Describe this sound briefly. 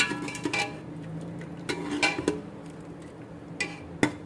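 Metal ladle stirring a thick curry in a stainless steel pot, clinking and scraping against the pot's side in several short bunches of sharp clinks that ring briefly, over a low steady hum.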